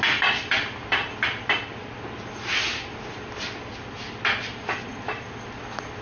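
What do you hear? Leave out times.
Aluminium hand truck stacked with test weights being tilted back and wheeled off a steel floor-scale platform.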